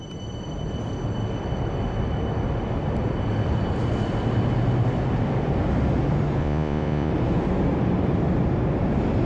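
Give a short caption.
A light-rail tram running into an underground station through its tunnel.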